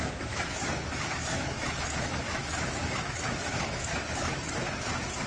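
Rotary packing machine running: a steady mechanical clatter with a light rhythmic click about twice a second.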